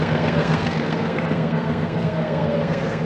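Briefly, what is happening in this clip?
Nilgiri Mountain Railway steam locomotive working out of sight.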